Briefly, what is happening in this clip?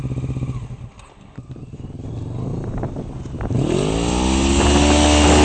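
Motorcycle engine held at high revs for a burnout, its rear tyre spinning on the tarmac.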